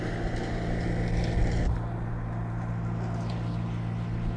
Betonmischer, Lago di Poschiavo, Le Prese